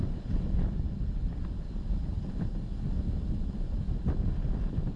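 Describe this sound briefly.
Heavy wind buffeting on the microphone of a camera on a moving bicycle: a loud, steady rumble, broken by a few sharp clicks.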